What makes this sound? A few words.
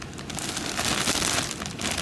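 plastic packaging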